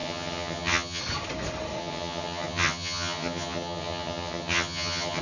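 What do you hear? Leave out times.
LX3122 in-mold form-and-trim thermoforming machine running at 30 cycles a minute on 0.2 mm PET trays.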